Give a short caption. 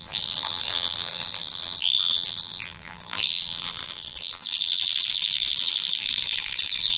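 Canaries singing: fast, high trills and chirps that run on without a break, with a few sharp knocks in between.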